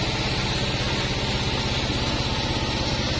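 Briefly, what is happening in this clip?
Sawmill band saw (a Pandan Taiwan Bandsaw 36) running steadily without cutting, a constant machine hum.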